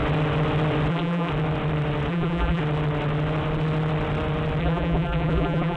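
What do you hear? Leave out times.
Blade 350 QX quadcopter's four brushless motors and propellers whining steadily, loud and close.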